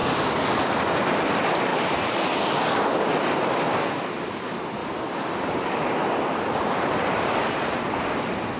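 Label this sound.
ocean waves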